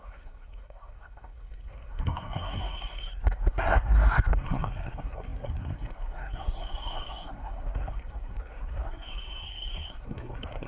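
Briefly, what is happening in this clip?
Scuba divers' regulator breathing heard underwater beneath the ice.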